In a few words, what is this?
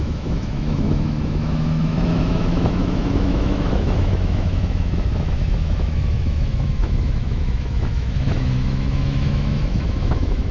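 motorcycle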